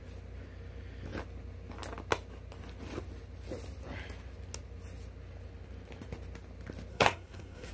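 A cardboard shipping box being worked open by hand: scattered rustling, scraping and tearing, with a few sharper cracks, the loudest near the end.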